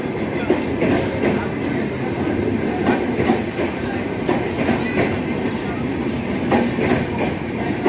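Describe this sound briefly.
LHB passenger coaches running past at speed: a steady rumble of steel wheels on the rails with many sharp clicks as the wheels cross rail joints.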